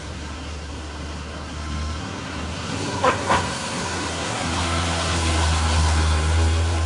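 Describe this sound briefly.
2003 Blue Bird International 3800 school bus approaching with its diesel engine running, growing louder as it nears.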